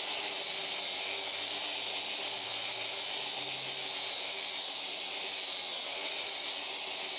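Angle grinder with a wire-wheel brush running steadily at full speed against the back face of a wheel spacer, scrubbing it clean to a flat surface. The whine winds down in pitch near the end.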